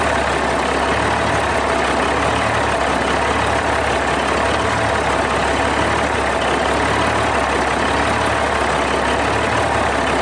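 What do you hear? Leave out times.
Caterpillar 3406B inline-six diesel truck engine idling steadily.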